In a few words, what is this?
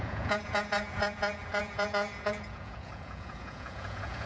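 truck horn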